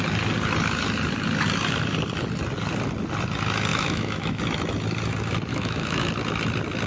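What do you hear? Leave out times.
Mahindra Arjun 605 tractor's four-cylinder diesel engine running steadily under heavy load, pulling a fully loaded sugarcane trolley up a slope in first gear.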